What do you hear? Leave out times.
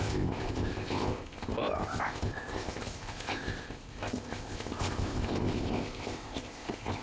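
Mountain bike rattling and clattering down a rocky trail, its tyres rolling through a thick layer of dry fallen leaves, with a rapid run of sharp knocks as it hits rocks.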